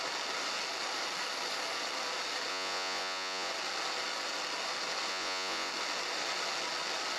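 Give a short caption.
Small propane torch burning with a steady hiss as it heats a brass fitting on a stainless steel tube for silver soldering.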